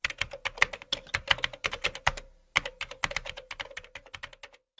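A quick, irregular run of sharp clicks or taps, several a second, with a short break about halfway. A faint steady hum lies beneath them.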